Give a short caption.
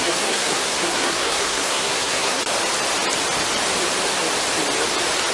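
Loud steady hiss of a digitally boosted night field recording, with faint, indistinct murmuring like distant unintelligible talking beneath it.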